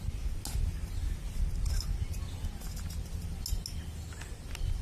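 Sharp metallic clicks and faint ticks as a black oil ring is worked by hand into the lower groove of a Sifang S195 engine piston, over a low steady hum. The loudest clicks come about a second in and as a quick pair a little past the middle.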